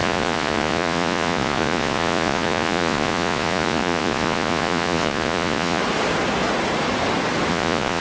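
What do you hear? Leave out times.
Small waterfall pouring into a rocky pool: a steady, loud rush of falling water.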